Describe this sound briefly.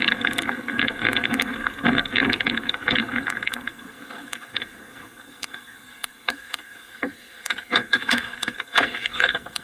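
PIK-20B glider rolling out after touchdown: its wheel rumbles over the ground and the airframe rattles, with many sharp knocks from bumps.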